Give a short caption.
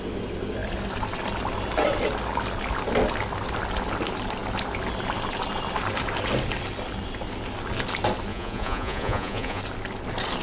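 Aluminium cooking pots, lids and utensils clinking and knocking now and then, about a dozen times, over a steady low hum.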